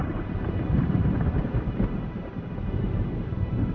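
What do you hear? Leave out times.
Thunderstorm.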